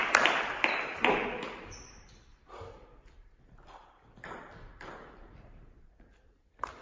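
Table-tennis ball clicking sharply on bats and table in a sports hall: a quick run of taps in the first second or so, then only a few single taps while the hall goes quiet, and a louder burst of sound near the end.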